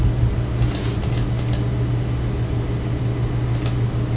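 Light clicks from a computer keyboard and mouse: a quick run of about five clicks about a second in and a couple more near the end, over a steady low hum.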